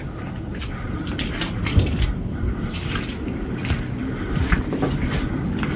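Soft, squelching footsteps on wet, muddy ground under a low steady rumble, with a sharper tap about two seconds in.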